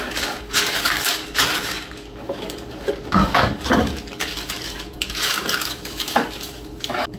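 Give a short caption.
Parchment paper rustling and crinkling as it is pulled off its roll, torn off and spread over a metal baking sheet, with a few clinks and knocks of the sheet.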